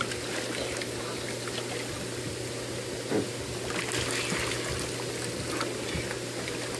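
Hot tub water trickling and churning, with a steady low hum underneath.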